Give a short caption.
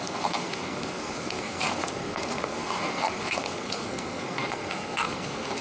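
Close handling noise of a rubber oxygen mask and its masking-tape wrapping.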